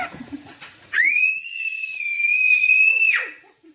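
A toddler's high-pitched scream, one long steady shriek of about two seconds that starts a little over a second in, after a moment of laughter. It is really noisy.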